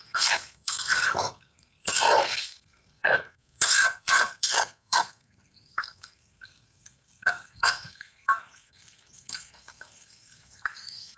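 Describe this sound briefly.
Metal spatula scraping and clinking against a metal karahi as moong dal with fish heads is stirred, in irregular strokes with short pauses between them.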